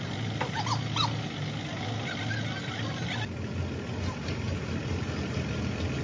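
Truck engine running steadily, a low hum while the truck-mounted crane holds the cab over the chassis, with a few short high squeals about half a second in.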